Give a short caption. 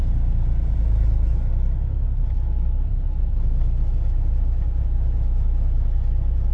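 Detroit Diesel Series 60 12.7-litre engine of a Kenworth W900 dump truck running steadily under way, heard from inside the cab as a constant low rumble.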